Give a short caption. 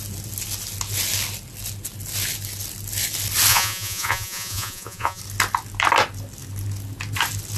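Thin disposable plastic gloves crinkling and crackling against origami paper as it is folded and creased, in light, irregular rustles.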